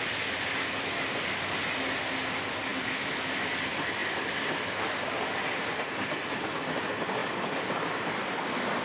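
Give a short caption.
An Amtrak passenger train's stainless-steel cars roll past close by as the train leaves the station: a steady rumble and rush of steel wheels on rail.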